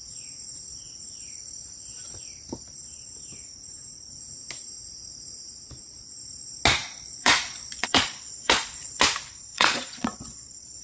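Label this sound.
insects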